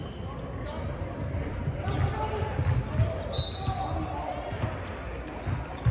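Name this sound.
basketball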